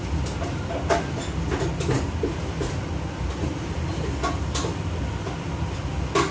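Kitchen range hood extractor fan running with a steady low rumble, with scattered light clicks and a quick clatter of clicks and knocks near the end.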